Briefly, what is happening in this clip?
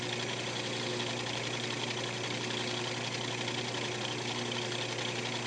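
Wood lathe running steadily, its motor humming evenly as a small blackheart keychain blank spins on a mandrel between centres.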